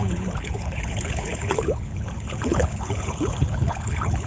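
Small lake ripples lapping faintly at the shallow shoreline, over a steady low rumble.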